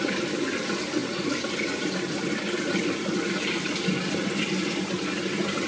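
Steady rush of moving water in a home aquarium, with a single faint click just after the start.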